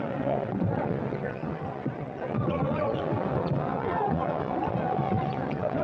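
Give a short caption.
A basketball dribbled on a hardwood court, with sneakers squeaking on the floor and voices in the arena behind.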